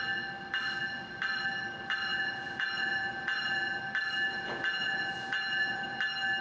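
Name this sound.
train bell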